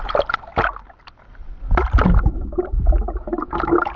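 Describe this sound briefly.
Water gurgling and rushing around a camera held underwater.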